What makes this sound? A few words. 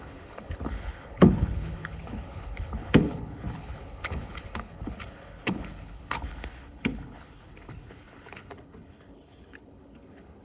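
knocks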